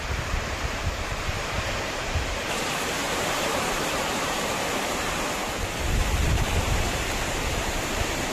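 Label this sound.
rain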